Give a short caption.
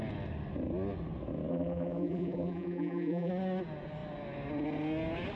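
Motocross bike engine heard close up from on the bike, revving up and down as the rider accelerates over the dirt track.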